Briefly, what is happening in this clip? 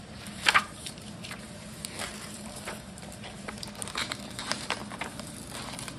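Cellophane macaron wrappers crinkling and a paperboard gift box being handled and folded shut: scattered light crinkles and taps.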